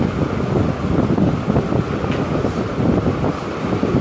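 Steady low rumble of moving air buffeting the microphone.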